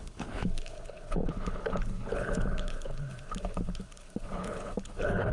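Muffled underwater noise picked up by a speargun-mounted camera on a dive: water rushing past the housing, with scattered knocks and a loud thump about a second in. A humming tone comes and goes in the second half.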